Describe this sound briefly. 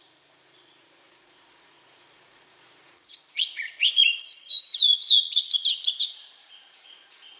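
Oriental magpie-robin singing.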